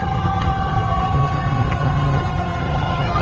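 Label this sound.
siren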